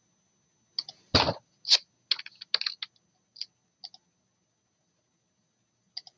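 Computer keyboard and mouse clicks. A quick, irregular run of about a dozen clicks, one of them a heavier knock, is followed after a pause by a couple of soft clicks near the end.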